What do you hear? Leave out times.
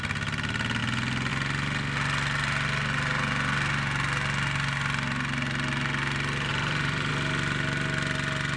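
Single-cylinder diesel engine of a Kubota two-wheel walking tractor running under load as it hauls a trailer of rice sacks through mud.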